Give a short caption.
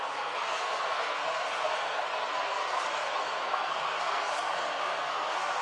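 Steam train with coaches passing.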